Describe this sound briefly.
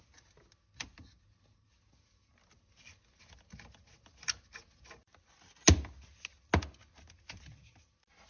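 Hands handling plastic hoses and a plug behind a dishwasher.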